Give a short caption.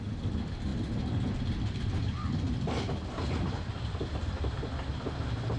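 Portable steel roller coaster train rolling along its track: a steady low rumble full of rapid clacking.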